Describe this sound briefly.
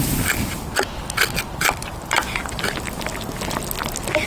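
Wood campfire crackling.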